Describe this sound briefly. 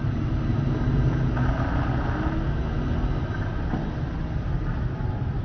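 Steady low rumble of an idling motor vehicle and street traffic.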